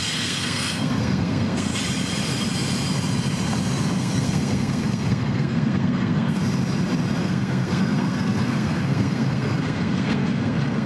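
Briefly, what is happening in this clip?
Double-stack intermodal container train rolling past: the steady rumble and clatter of steel wheels on rail.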